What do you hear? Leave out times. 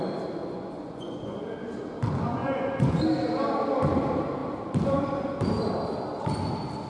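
Basketball bouncing on a hardwood gym floor, with players' voices calling out and echoing in the hall.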